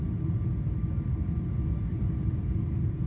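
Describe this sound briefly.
Steady rumble of jet airliner cabin noise heard from a window seat on the landing approach: engines and rushing air over the lowered flaps, with a few faint steady hum tones above the rumble.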